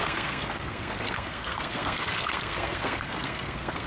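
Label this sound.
river water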